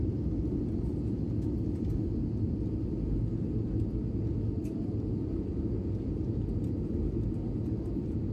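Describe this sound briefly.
Cabin sound of an Airbus A320neo touching down on a wet runway and rolling out.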